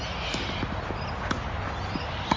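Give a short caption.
Several birds chirping over a steady outdoor hum, broken by sharp pops of a tennis ball struck by racquets and bouncing on the court during a rally.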